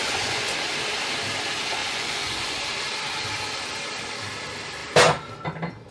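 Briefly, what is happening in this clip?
Chicken broth poured from a glass jug onto freekeh toasted in hot oil in a stainless steel pot, a steady sizzling hiss that slowly fades.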